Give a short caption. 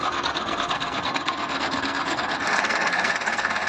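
Tractor-driven rice thresher running under PTO power from a Fiat 640 tractor: a loud, steady rasping whir with the tractor's engine underneath.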